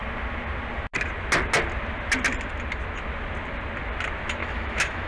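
Steady rushing noise of an indoor shooting range's ventilation, with about seven short, sharp clicks and cracks scattered through it.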